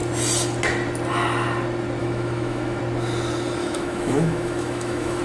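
Metal ladle scooping soup broth from a pan, clinking once sharply against it about half a second in, over a steady low hum.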